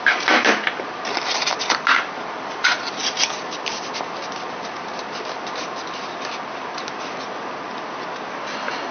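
Handling noises of a felt-tip pen and a small cardboard cutout on a table: a cluster of sharp clicks and rustles in the first few seconds, loudest about half a second and two seconds in, then only faint ticks.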